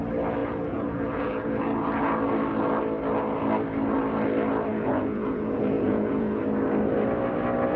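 A 2019 Skater 438 race boat's twin 750 hp Sterling engines running hard at speed, a loud, steady drone.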